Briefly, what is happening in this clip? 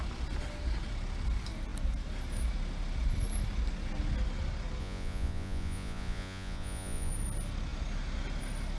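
Motorcycle engine running and wind rumbling on the rider-mounted camera's microphone while riding at a steady pace.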